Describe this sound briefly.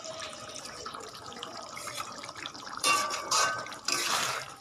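Metal spatula in an aluminium kadai of thick curry.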